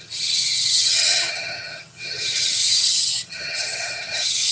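A person breathing close to the microphone: several slow, soft breaths in a row, over a steady low electrical hum.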